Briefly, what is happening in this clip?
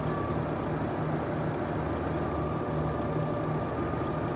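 Heavy forklift and truck machinery running steadily.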